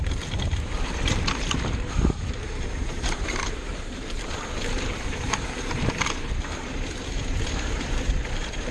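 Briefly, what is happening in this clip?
Mountain bike ridden fast down a dry dirt trail: wind buffeting the microphone over tyres rolling on dirt and gravel, with frequent clicks and knocks as the bike rattles over bumps.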